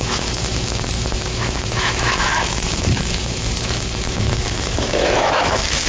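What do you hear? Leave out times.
A few sharp knife taps as corn kernels are cut off the cob onto a cutting board.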